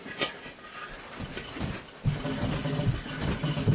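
A person dancing on a room floor: a couple of soft knocks, then from about halfway a low rumble of feet shuffling back and forth, with a thud near the end.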